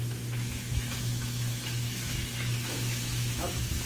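Fish frying in olive oil in a nonstick pan, a steady sizzle over a steady low hum.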